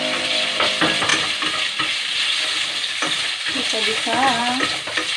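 Marinated pork strips sizzling in hot oil in a stainless frying pan, stirred with chopsticks. A few sharp clicks of the chopsticks against the pan, the loudest right at the start.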